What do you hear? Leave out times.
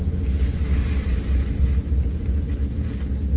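Pickup truck driving slowly along a wet dirt road, heard from inside the cab: a steady low rumble of engine and tyres.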